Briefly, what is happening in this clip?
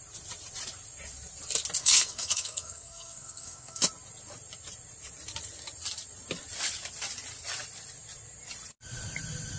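Charred firewood and stones being handled and shifted in a fire pit: scattered clicks, scrapes and knocks.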